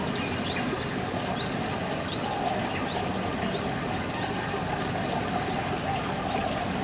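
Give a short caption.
Steady trickle and splash of running water from a pool-garden water feature, with a few faint bird chirps now and then.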